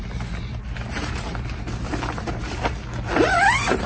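Nylon Babolat Pure Drive backpack being handled and turned over: fabric rustling and zipper scraping as the open bag is moved.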